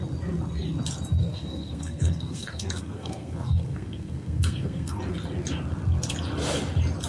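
Close-miked wet chewing with soft mouth clicks and lip smacks at irregular intervals, about one to two a second.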